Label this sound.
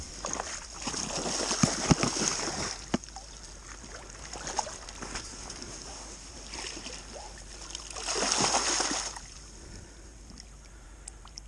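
water splash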